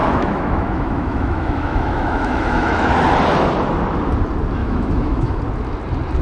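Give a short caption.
Wind rumbling on the microphone during a road bike ride.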